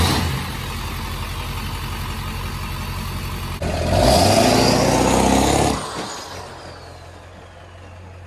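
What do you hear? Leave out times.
Turbodiesel pickup (7.3 Power Stroke V8) on a 5-inch straight pipe with no exhaust tip, revved several times in a row: a deep exhaust note with a high turbo whistle rising and falling over each rev.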